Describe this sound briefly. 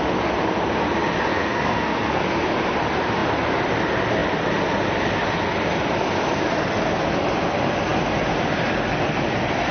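Several go-kart engines running together around an indoor track in a large hall. It is a continuous, steady drone whose pitch swells and fades as karts pass and accelerate.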